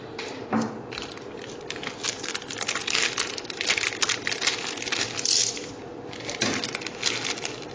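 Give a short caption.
Thin clear plastic packaging bags crinkling and crackling as they are handled and pulled open, in many quick runs, with a few knocks among them.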